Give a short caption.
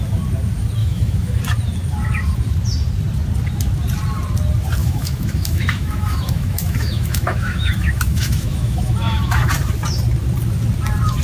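Birds chirping and calling on and off over a steady low rumble, with scattered sharp clicks and crackles.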